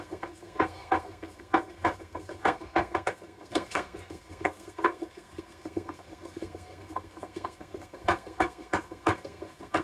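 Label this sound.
hand tool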